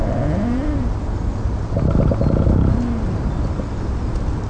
two trees, piramida - creaking trees
strong wind, beautiful creaking
Maribor, Slovenia, 8 March 2013